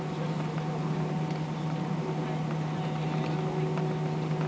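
Steady cabin drone inside an Airbus A320 taxiing after landing, with a strong steady low hum and fainter steady tones above it.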